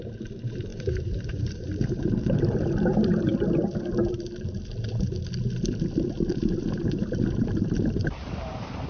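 Muffled underwater sound picked up by a submerged camera: water churning and gurgling around the housing, with scattered faint clicks. Near the end it cuts to open-air wind on the microphone.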